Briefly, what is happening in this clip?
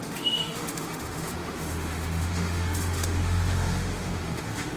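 Eating sounds: fingers mashing soft, ghee-laden rice against a steel plate, with wet mouth clicks from chewing.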